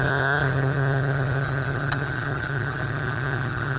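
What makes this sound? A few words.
outboard motor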